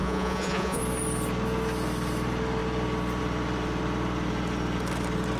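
TYM 2515 compact tractor's diesel engine running steadily with a steady whine while its backhoe bucket digs dirt and roots around a stump.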